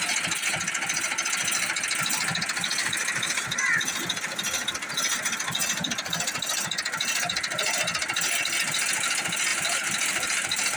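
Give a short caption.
Massey Ferguson 265 tractor's four-cylinder diesel engine idling with a steady, rapid clatter.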